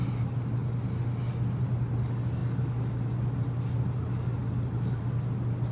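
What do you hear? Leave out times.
A marker pen writing on a paper worksheet: faint, short scratchy strokes over a steady low hum.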